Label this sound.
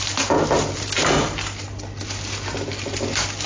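plastic wrap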